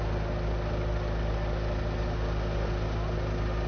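Park train's engine running with a steady low drone as the train rolls along, heard through a camera riding on the train.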